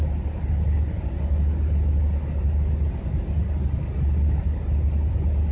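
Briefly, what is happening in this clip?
Passenger train rolling slowly out of a station, heard from the rear of the last carriage: a steady low rumble from the wheels and running gear on the track.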